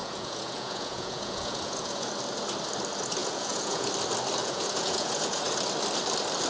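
LGB G-scale garden-railway model trains running over the track and points, their wheels clicking steadily on the rail joints. It grows a little louder from about two and a half seconds in as a train comes close.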